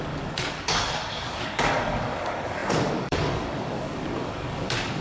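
Skateboard wheels rolling on a ramp deck with a steady rumble, broken by several sharp clacks and thuds of boards striking the surface, each ringing on in a large echoing hall; the loudest come about one and two seconds in.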